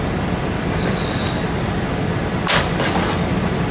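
Small handling sounds at a fly-tying bench: a brief faint high scrape about a second in, then one sharp click near the three-second mark, over a steady room hum.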